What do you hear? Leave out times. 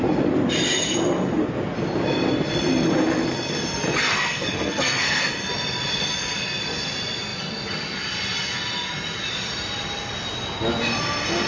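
Heritage red electric suburban train running along the track, its wheels rumbling.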